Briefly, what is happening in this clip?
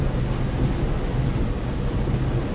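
Heavy rain drumming on a car's roof and windshield, heard from inside the cabin over the car's low engine and tyre rumble on the wet road.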